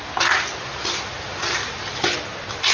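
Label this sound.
footsteps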